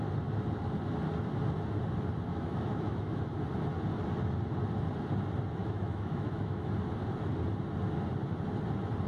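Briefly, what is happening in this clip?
Steady roar of a Boeing 787-8 cabin in flight, engine and airflow noise heard from a window seat by the wing.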